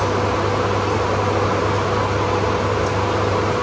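An air curtain (door blower) mounted above the shop doorway running: a steady fan rush with a low hum and a faint steady tone underneath, loud enough to be a nuisance.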